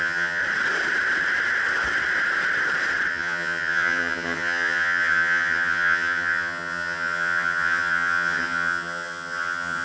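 Jet ski running across the water: a steady engine drone mixed with rushing water, easing off somewhat about two-thirds of the way in and again near the end.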